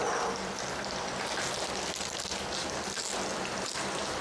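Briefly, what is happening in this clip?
A big mouthful of lettuce wrap with grilled pork belly being chewed, with a few crisp crunches of lettuce. Under it is a steady hiss of pork belly sizzling on the grill pan.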